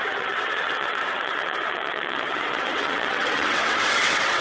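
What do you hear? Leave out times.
Nissan Sunny GTi's 2.0-litre four-cylinder engine running on a chassis dynamometer over a loud steady rush.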